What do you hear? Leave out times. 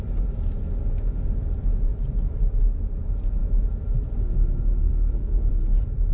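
Steady low rumble of a car's engine and tyres on a paved road, heard from inside the cabin, with a few faint ticks now and then.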